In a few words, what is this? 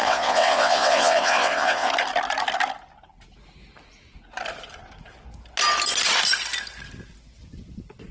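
glass jar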